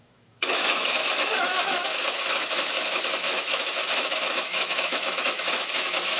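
Countertop blender motor switching on about half a second in and running steadily, chopping a thick load of gummy bears, snack cakes and carbonated orange soda.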